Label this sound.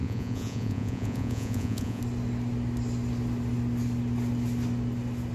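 electrical hum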